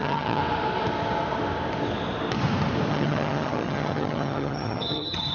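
Volleyballs being struck in a sports hall during a spike drill: a sharp smack of the ball roughly every two and a half seconds. Between the hits there are shoe squeaks on the court floor, with a high squeak near the end.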